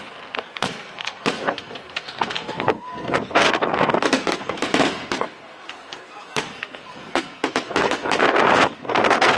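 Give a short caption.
Aerial fireworks shells bursting in a dense run of sharp bangs and crackles. They come in thick clusters separated by short, quieter spells.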